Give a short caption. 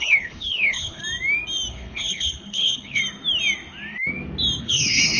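Female green-winged saltator (trinca-ferro, Saltator similis) calling: a rapid run of short sliding whistle notes mixed with higher chirps, in long bursts broken by brief pauses. It is the female's call soliciting mating, used to get males singing.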